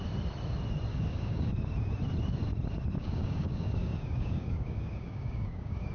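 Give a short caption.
A moving car's road and wind noise: a steady low rumble, with a thin high whine above it that slowly falls, rises and falls again.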